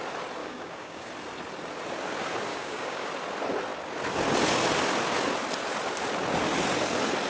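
Sea waves washing, with wind, a steady rushing noise that swells louder about four seconds in and cuts off suddenly near the end.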